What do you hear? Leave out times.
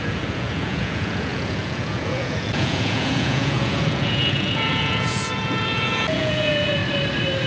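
Busy road traffic noise.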